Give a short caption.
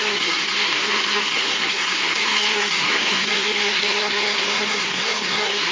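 Kenwood countertop blender running steadily at full speed, its motor giving a constant hum over the churning of a liquid milk-and-yogurt smoothie.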